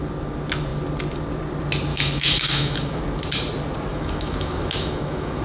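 Boiled crawfish shells cracking and snapping as they are peeled apart by hand: a scatter of short, sharp crackles, thickest about one and a half to two and a half seconds in.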